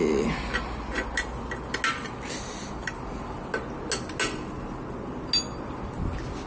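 Metal clutch parts of a Demak Eco 110 engine clinking and clicking as they are handled and fitted by hand: a scattered series of sharp metallic clinks, the loudest about two seconds and four and a half seconds in.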